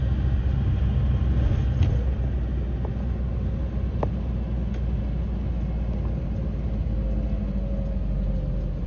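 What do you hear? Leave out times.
A route bus running, heard from inside the cabin: steady low engine and road rumble.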